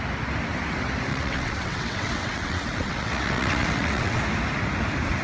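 Small waves breaking on a sandy beach, a steady rush of surf that swells slightly about two-thirds of the way through, with wind buffeting the microphone underneath.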